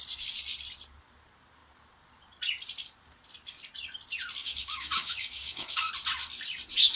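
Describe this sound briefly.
Budgerigars chattering: a fast, high twittering in long runs.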